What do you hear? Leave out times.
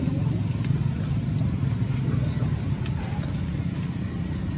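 A steady low mechanical hum, like an engine idling, with a faint steady high whine above it.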